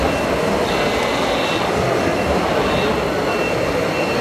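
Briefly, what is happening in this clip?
Steady mechanical drone of radio-controlled model construction machinery at work, including a hydraulic model excavator digging. A faint high beep repeats steadily through it.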